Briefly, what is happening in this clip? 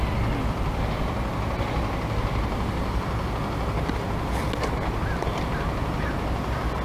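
A softball pitch smacking into the catcher's mitt.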